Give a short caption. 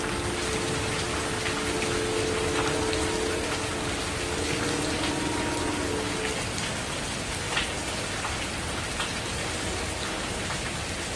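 Steady heavy rain pouring down.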